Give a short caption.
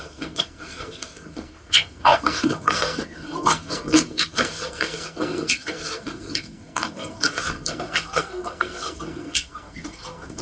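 A person eating with his hands: irregular wet mouth clicks and lip smacks from chewing.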